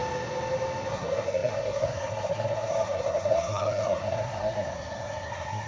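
Electric passenger train pulling out and accelerating away: its traction motors give a whine that climbs steadily in pitch, over a low rumble of wheels on rail. The sound fades near the end as the train draws off.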